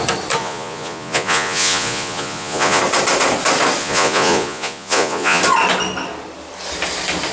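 A button pressed on an elevator car-operating panel, then scattered sharp clicks and knocks inside the small cab as the car travels, over a faint steady hum, with a brief short tone about five and a half seconds in.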